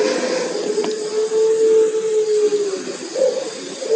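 Zebra dove (perkutut) cooing: a long, slightly wavering coo that sinks a little in pitch and ends about three seconds in, followed by a short higher note.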